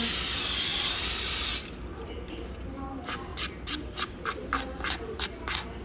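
Aerosol cooking spray hissing steadily for nearly two seconds, starting and stopping abruptly. Then quieter light clicks and scrapes of a spoon against a plastic bowl as batter is spooned into a mini waffle maker.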